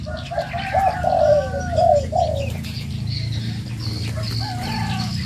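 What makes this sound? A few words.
dove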